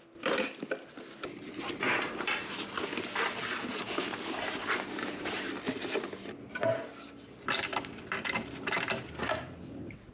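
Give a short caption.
Handling noise from motorcycle parts: a leather side bag and a black metal side panel are shifted and set down on a wooden desk, with rustling, clicks and knocks.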